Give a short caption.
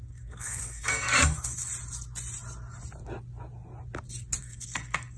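Fidget toys being handled and put down: bursts of crinkly rustling and scraping, with scattered light clicks.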